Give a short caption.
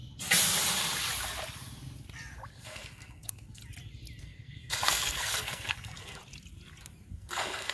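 Water poured by the ladleful into a large aluminium cooking pot.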